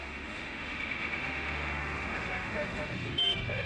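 Steady street traffic noise with voices in the background, and a short, loud horn-like tone near the end.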